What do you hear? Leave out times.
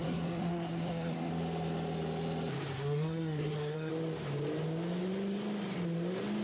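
Land Rover Defender 90 off-road engine running at a steady pitch.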